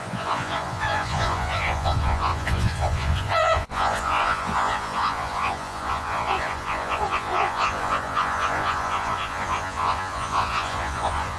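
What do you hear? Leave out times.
A flock of greater flamingos calling: a dense, continuous chatter of goose-like honks.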